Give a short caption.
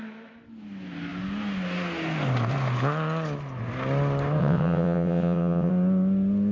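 Rally car engines at full stage pace. The first car revs hard out of a hairpin and pulls away through the gears.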